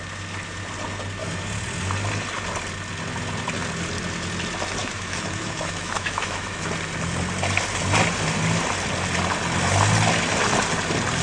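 Land Rover 90's engine running at low speed under load as it crawls along a muddy rutted track, its note stepping up and down with the throttle and rising near the end.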